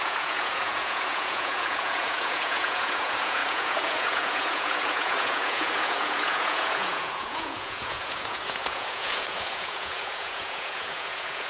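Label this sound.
stream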